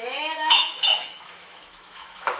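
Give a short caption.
Dishes being washed by hand in a stainless-steel sink: glass plates, ceramic cups and cutlery knocking and clinking together.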